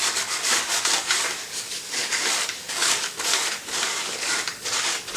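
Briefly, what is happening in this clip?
Paper tissue rubbing back and forth over the inside of a motorcycle helmet shell, degreasing it with screen cleaner: a run of quick, repeated hissy wiping strokes.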